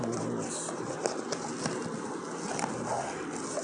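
Cardboard packaging and plastic wrapping being handled: rustling and scraping with small crinkles and taps as the box's inner tray is lifted and the plastic-wrapped item is pulled out.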